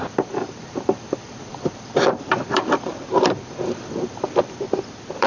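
Plastic footwell trim panel of a 2002-2006 Toyota Camry being handled and worked loose: scattered light clicks and knocks of plastic, with a louder clatter near the end.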